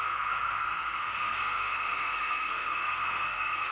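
2008 Honda Nighthawk 250 motorcycle cruising steadily: constant wind and road rush with a low engine hum underneath.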